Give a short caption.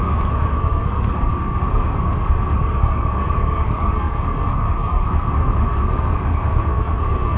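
Boat engine running steadily under way, a low rumble with a constant whine.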